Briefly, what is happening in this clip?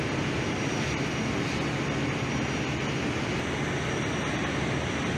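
Steady rushing noise aboard a ship under way, with a low hum and faint pitched tones that fade in and out.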